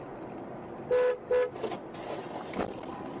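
Car horn honking twice in quick succession, two short loud toots, over steady road noise, followed about a second later by a brief sharp knock.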